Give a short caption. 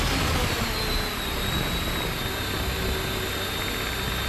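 Hacker A60-16L brushless motor spinning a homemade six-blade propeller on a test stand.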